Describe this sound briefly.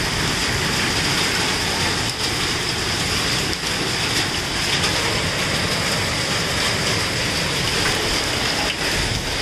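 Heavy rain mixed with hail pouring down steadily: an even, dense hiss with a few sharper taps.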